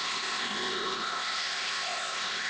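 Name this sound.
angle grinder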